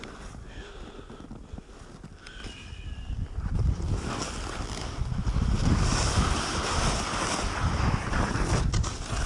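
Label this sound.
skiing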